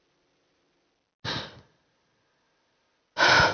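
A woman's breaths between spoken lines: a soft breath about a second in, then a louder one near the end, with silence between.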